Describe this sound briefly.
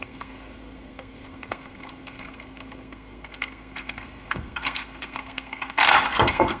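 Small irregular plastic clicks and ticks as a trim removal wedge pries at the retaining tabs of a hard plastic toy plane's underbelly, in two spells with a pause between.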